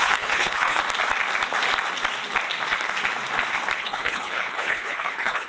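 Theatre audience applauding: dense, steady clapping from many hands, easing off near the end.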